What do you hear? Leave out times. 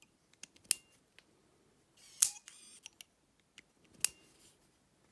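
Fingerprint padlock handled in the fingers.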